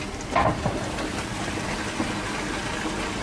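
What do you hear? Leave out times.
Trout fillet sizzling and crackling on the hot plates of a Tefal electric contact grill.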